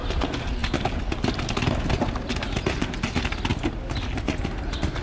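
Hooves of a cantering horse striking sand arena footing, a running series of dull thuds.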